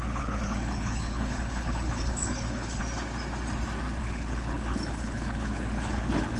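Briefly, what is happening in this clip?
Heavy diesel earthmoving machinery running steadily under work.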